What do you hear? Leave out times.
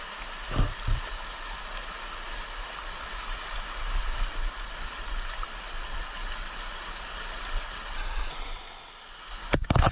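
Stream water rushing and gurgling steadily.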